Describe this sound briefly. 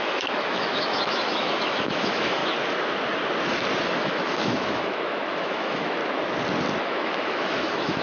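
River water running steadily over shallow riffles, a constant rushing hiss.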